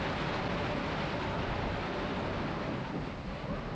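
Philadelphia Toboggan Company wooden roller coaster train rolling on its track into the station, a steady rumble and rattle of the wheels that eases off near the end as the train slows.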